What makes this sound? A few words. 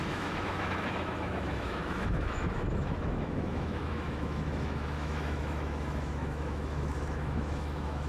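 bulldozer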